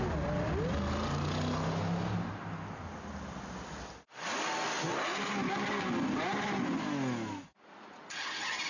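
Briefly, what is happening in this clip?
High-performance supercar engines revving and accelerating in a run of short clips cut together.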